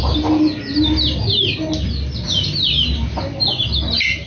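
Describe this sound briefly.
A flock of free-range chickens clucking, with rapid high peeps repeating over and over.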